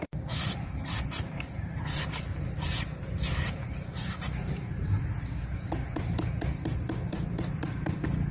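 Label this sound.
cleaver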